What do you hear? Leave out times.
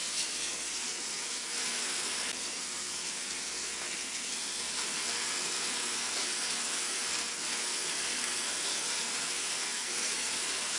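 Raw sausage patties sizzling on a hot electric griddle.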